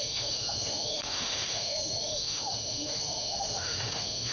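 Crickets trilling in a steady high drone, with many faint short chirping calls lower down and a brief rustle of a hand in the leaf litter about one and a half seconds in.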